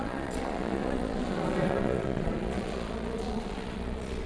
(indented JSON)
{
  "title": "Poznan, Sobieskiego housing complex - clinic",
  "date": "2019-09-16 12:58:00",
  "description": "(binaural recording) recorded inside a clinic. patients talking with each other, phone ringing at the reception. crying children as there is a separate department for treating their diseases. doctors leaving their offices, slamming and locking the doors. it's a big empty space with a few benches, thus the specious reverberation. (roland r-07 + luhd PM-01 bins)",
  "latitude": "52.46",
  "longitude": "16.90",
  "altitude": "97",
  "timezone": "Europe/Warsaw"
}